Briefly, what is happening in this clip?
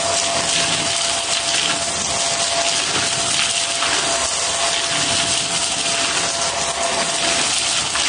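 Corded stick vacuum running steadily with a constant whine while sucking up confetti from carpet. A dense crunchy crackle comes from the pieces rattling up through the head into the clear dust cup.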